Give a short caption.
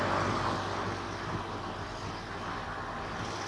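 Road traffic heard from a moving vehicle: passing vehicles swell and fade over a steady low hum.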